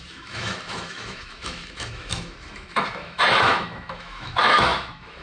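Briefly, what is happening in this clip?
Wooden rods and cotton warp threads of an upright rug loom rubbing and scraping.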